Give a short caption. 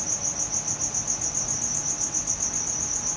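Steady, high-pitched pulsing trill like a chirping cricket, unbroken throughout.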